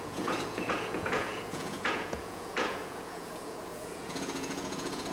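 Camcorder zoom motor buzzing through the camera's built-in microphone in two stretches, at the start and again near the end, with a few short sharp sounds in between.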